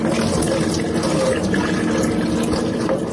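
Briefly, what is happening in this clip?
Water pouring and splashing steadily as long hair is rinsed by hand during a hair wash.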